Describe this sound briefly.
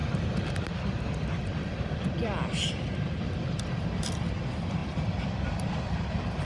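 Hammer striking phone parts.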